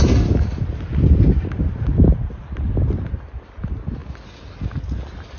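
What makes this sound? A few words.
wind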